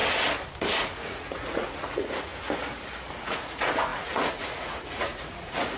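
Rustling of a uniform and a nylon plate carrier being put on and adjusted, with scattered short clicks and taps from the gear.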